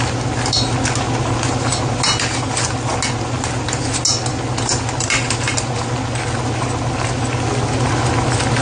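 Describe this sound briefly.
Metal spoon stirring crabs in thick sauce in a stainless steel pot, with irregular clinks and scrapes of the spoon against the pot, over a steady low hum and faint bubbling of the simmering sauce.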